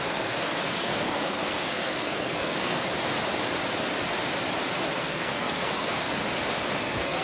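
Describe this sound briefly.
Swollen river in flood rushing through whitewater rapids: a steady, unbroken rush of churning water.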